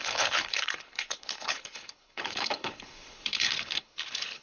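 Bursts of quick clicks and taps as a small Hot Wheels toy train with a metal base and its coal car are handled and set down on a tabletop.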